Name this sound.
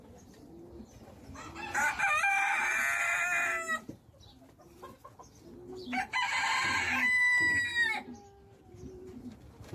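rooster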